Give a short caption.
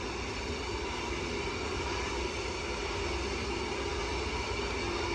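Freight train of tank wagons rolling past on the rails.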